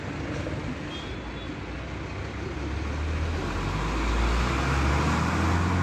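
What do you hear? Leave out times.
School bus engine running at the stop amid street traffic noise.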